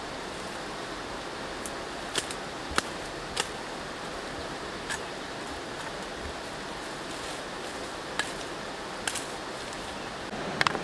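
Steady rush of river water, broken by about eight sharp, irregular cracks and snaps as bamboo stems and branches are broken off and gathered, with a couple of louder snaps near the end.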